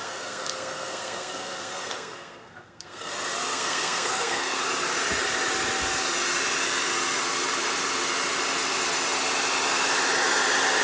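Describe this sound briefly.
Handheld hair dryer running on its high fan, cool setting.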